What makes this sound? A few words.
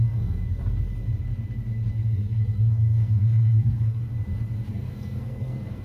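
train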